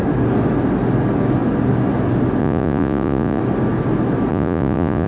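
Marker pen scratching across a whiteboard in a series of short strokes as a word is written, over steady background noise.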